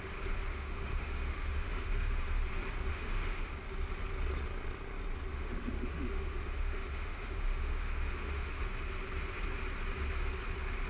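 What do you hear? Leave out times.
Kawasaki KLR 650's single-cylinder four-stroke engine running as the motorcycle cruises along a dirt road, heard from the bike. The engine note wavers a little over a steady, heavy low rumble.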